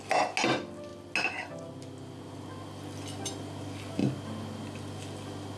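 Steel knife and fork clinking on a ceramic plate while slicing roast leg of lamb: three sharp clinks in the first second and a half, then quieter cutting, with another clink about four seconds in.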